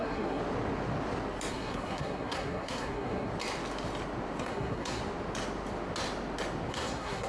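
Steel trowel scraping and clicking against an enamel tray while turning over a dry mortar mix: irregular sharp scrapes starting about one and a half seconds in, over a steady background hiss.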